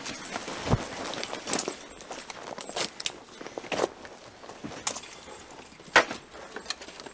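Pilot's flight gear being strapped on in a hurry: clothing rustling, with irregular clicks and knocks from buckles and fittings, the sharpest about five and a half seconds in.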